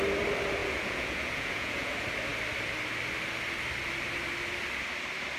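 Steady outdoor background noise, an even hiss with a faint low hum, slowly fading out.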